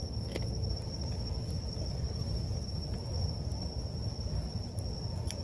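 Night insects, such as crickets, making a steady, high-pitched drone over a low background rumble. There is a faint click about half a second in and a sharper click about five and a half seconds in.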